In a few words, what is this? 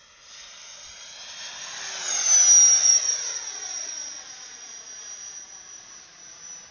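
model jet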